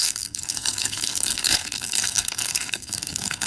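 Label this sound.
booster pack wrapper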